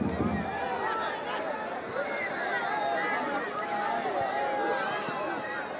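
Football stadium crowd noise: many voices shouting and calling over one another, with no single voice standing out.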